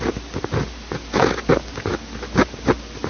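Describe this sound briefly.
Fine-tipped pen scratching on paper while Japanese characters are handwritten: many short, quick strokes and a few longer ones, with brief pauses between characters. Quiet.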